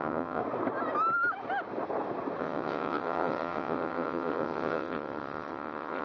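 Wild mouse roller coaster car running along its steel track: a steady rattle and rumble of the wheels with wind noise, and brief high squeals about a second in.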